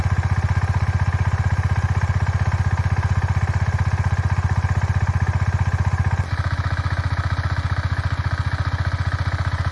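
KTM Duke 250's single-cylinder engine idling steadily while it warms up, with an even, fast pulsing beat. The sound drops slightly and turns a little duller about six seconds in.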